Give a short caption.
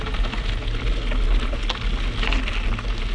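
Bicycle tyres rolling over loose gravel and dirt, a dense steady crackle of small stones, with wind rumbling on the microphone.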